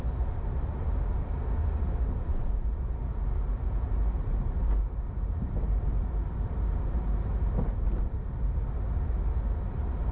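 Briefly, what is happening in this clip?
A car driving through city streets: a steady low rumble of engine and road noise.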